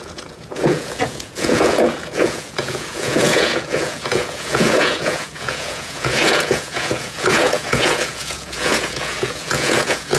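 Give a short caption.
Hands pressing and squeezing a thick purple crunchy slime, a loud dense run of sharp crackles and squelches.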